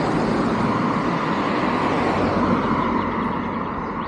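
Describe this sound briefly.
A road vehicle passing along the street.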